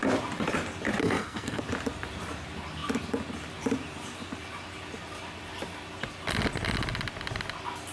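A cat moving about in a cardboard box, rustling the paper shred and scuffing the cardboard. About six and a half seconds in, a second-long burst of dense scratching and rustling is the loudest sound.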